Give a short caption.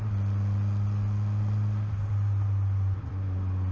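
Turbocharged Fiat Cinquecento engine and exhaust under way.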